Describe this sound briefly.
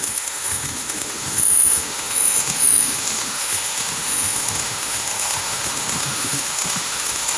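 Model trains running on a tabletop layout.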